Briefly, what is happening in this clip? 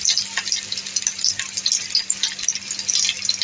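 Green chillies, curry leaves and mustard seeds frying in hot oil in an aluminium pan.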